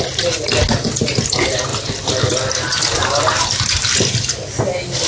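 Water poured from a plastic bottle, splashing and trickling faintly into a glass bowl of chopped escarole leaves, with small wet ticks and crackles throughout.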